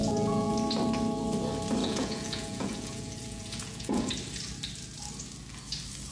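Fish frying in sauce, sizzling in an aluminium wok, with a metal spatula scraping and scooping against the pan and a sharp knock about four seconds in. The sizzle grows quieter as the pieces are lifted out.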